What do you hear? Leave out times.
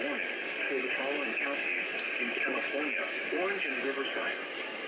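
Radio receiving an Emergency Alert System activation.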